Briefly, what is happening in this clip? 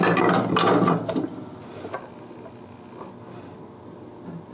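Steel parts of an SVT-40 rifle's gas system clinking and scraping by hand as the rod is removed and the gas tube is slid forward.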